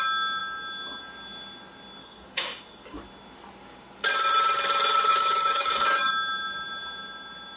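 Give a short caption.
Red rotary-dial desk telephone's bell ringing.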